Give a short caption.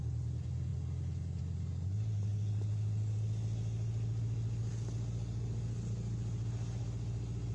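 Toyota 4K four-cylinder engine of an owner-type jeep running under way on the road, heard from on board. Its note is steady.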